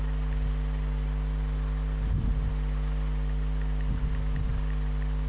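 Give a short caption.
Steady electrical mains hum on the recording, made of several low tones held throughout over faint hiss.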